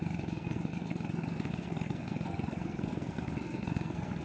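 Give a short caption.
Rice combine harvester running steadily as it harvests, with its engine giving an even hum that does not change.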